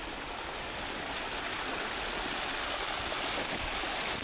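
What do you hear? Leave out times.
Small woodland brook rushing and trickling over stones in a steady wash.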